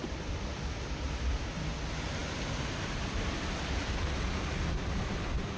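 Steady rushing water: a man-made waterfall pouring down right beside a round river-rapids raft, with the rapids churning around the boat.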